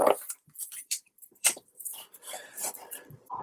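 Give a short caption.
Backing strips being peeled off double-sided tape on a card photo-frame board.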